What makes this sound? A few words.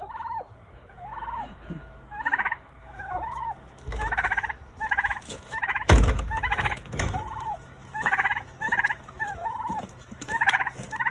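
turkey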